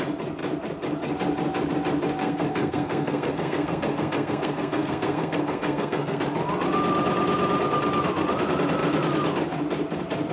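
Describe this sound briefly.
CNY computerized embroidery machine stitching a design, its needle going in a fast, even rattle.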